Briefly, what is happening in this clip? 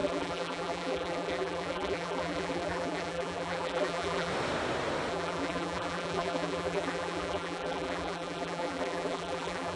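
Ocean surf breaking on a sandy beach, heard from above as a steady rushing wash.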